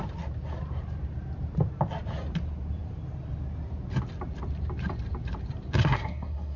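Kitchen knife chopping a large fish into steaks on a wooden chopping board: a few irregular knocks of the blade through flesh and bone onto the wood, the loudest about five and a half seconds in.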